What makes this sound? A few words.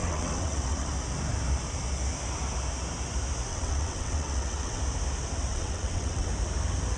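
airliner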